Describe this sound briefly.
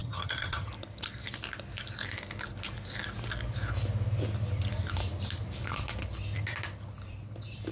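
Dry slate pencil being bitten and chewed close to the microphone: many irregular, sharp crunches.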